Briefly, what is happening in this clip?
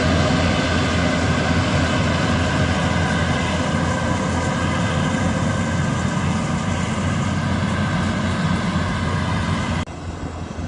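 Yanmar YH850 rice combine harvester's diesel engine and threshing machinery running steadily under load while cutting paddy.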